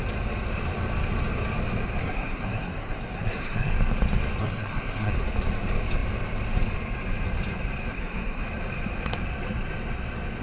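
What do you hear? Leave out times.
Open dune buggy driving along a bumpy dirt track, heard from on board.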